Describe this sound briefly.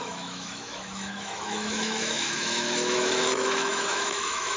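2021 Porsche 911 Carrera 4S's twin-turbo flat-six pulling in third gear, its pitch rising steadily, over a hiss of tyres on standing water.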